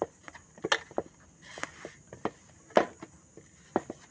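Hands kneading wheat-flour dough in a metal bowl: irregular soft slaps and knocks as the dough is pressed and pushed against the bowl, several times a second.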